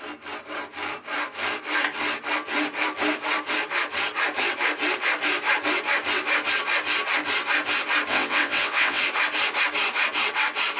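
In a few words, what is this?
handsaw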